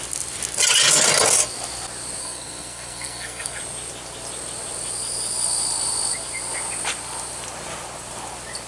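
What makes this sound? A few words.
metal clink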